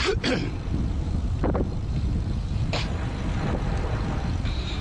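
Steady low rumble of wind and road noise on a moving rider's microphone, with a few short sharp sounds in the first half-second and again about two and three seconds in.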